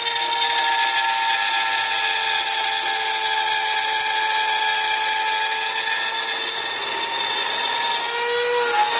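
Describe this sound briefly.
Shapeoko 2 CNC router's rotary-tool spindle whining steadily at high speed as its fine bit cuts into acrylic sheet.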